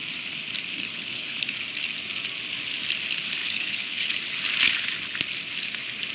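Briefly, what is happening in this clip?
Freezing rain pattering steadily on a snow-covered nest and the camera's microphone: a constant hiss dotted with many small ticks, a little heavier late on.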